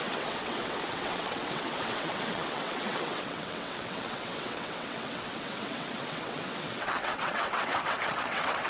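Fast stream rushing over rocks, a steady wash of water. From about seven seconds in, a louder rhythmic swishing of water and gravel shaken in a gold pan, about three to four strokes a second.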